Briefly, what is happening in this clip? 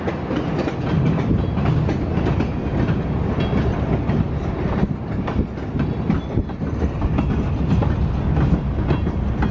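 Freight train of tank cars, covered hoppers and boxcars rolling past close by: a steady rumble of steel wheels on rail with many sharp clicks as the wheels pass over the rail joints.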